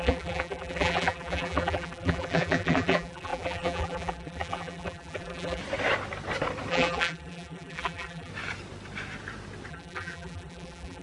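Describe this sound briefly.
Cosmetic packaging handled and opened by hand: small plastic containers give scattered clicks and taps.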